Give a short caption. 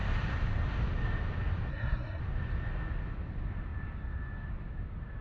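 Jet airliner engines heard from the passenger cabin while climbing after takeoff: a steady low rumble and rush of noise, slowly getting quieter.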